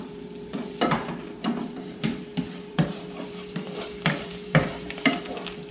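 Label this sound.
frying pan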